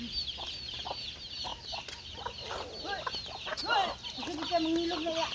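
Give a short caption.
Free-ranging chickens clucking.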